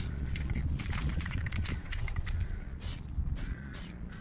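Aerosol can of red brake-caliper spray paint being worked for a coat: a run of short, sharp strokes, about three a second, starting about halfway through, over a steady low hum.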